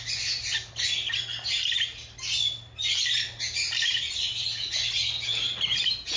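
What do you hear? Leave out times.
Lovebirds chattering.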